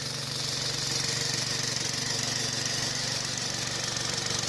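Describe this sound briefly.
The small engine of a walk-behind sweeper collector running steadily while it sweeps. Its pitch and tone shift abruptly a few times.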